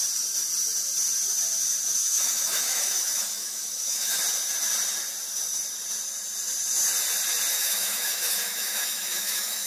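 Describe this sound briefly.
Dental drill whining high and steady over the hiss of the chairside suction.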